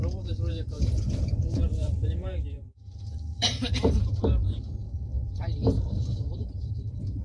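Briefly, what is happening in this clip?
Passenger train running, with a steady low rumble of wheels on the rails and people's voices over it.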